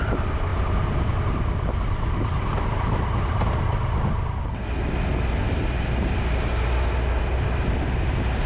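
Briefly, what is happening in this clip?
Triumph Tiger 1200's three-cylinder engine running under way, with wind and road noise; the engine note rises and falls as the bike speeds up and slows.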